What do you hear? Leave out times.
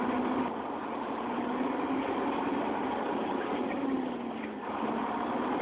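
An engine running steadily, its pitch wavering up and down a few times.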